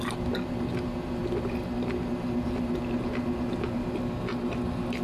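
A fork clicks against a plate at the start, then quiet chewing with faint scattered clicks over a steady faint hum.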